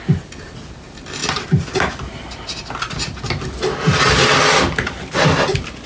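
Hands working parts of an opened Mac mini: a few small clicks and knocks of parts in the aluminium case, and a longer rubbing scrape about three and a half seconds in.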